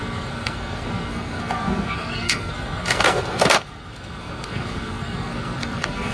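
Orange plastic Hot Wheels track pieces being pulled out of their cardboard box, with a few sharp clacks and rustles of plastic and cardboard over a steady background noise.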